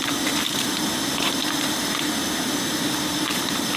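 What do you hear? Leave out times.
Canister gas stove under a cooking pot, its burner hissing steadily.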